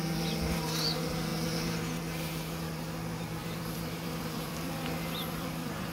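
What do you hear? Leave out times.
Honeybees buzzing around small mating-box hives.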